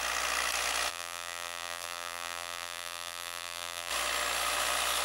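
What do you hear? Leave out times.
John Deere 6110M tractor's four-cylinder diesel engine working steadily under load while pulling a four-furrow mouldboard plough through the soil.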